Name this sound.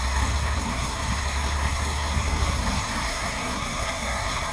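truck engine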